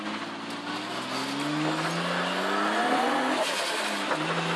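A drift car's engine, heard from inside its stripped cabin, revving up as the car pulls away. Its pitch climbs over the first two or three seconds, then drops back and holds steady near the end.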